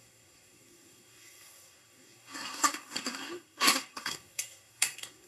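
A black pressure cooker being shut: its lid clatters and scrapes against the pot as it goes on, with a few sharp metal clunks as the handles are brought together. It starts after a quiet first couple of seconds, with the loudest knocks about three and four seconds in.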